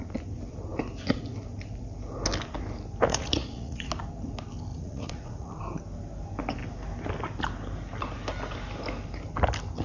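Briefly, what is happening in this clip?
Close-up eating sounds from a toasted aloo sandwich: the bread being bitten and chewed with mouth open, with many small crunches and clicks scattered throughout.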